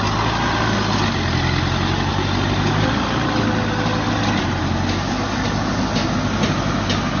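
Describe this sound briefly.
Engine of a riding cage-wheel paddy tiller running steadily as it works through rice-field mud.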